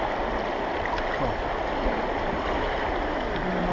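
Steady rush of river water running over a shallow, stony riffle (a Siberian shivera) around a boat drifting through it.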